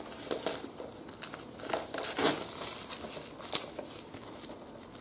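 Plastic shrink-wrap crinkling and tearing as it is peeled off a Blu-ray steelbook case, in irregular crackles that die down near the end.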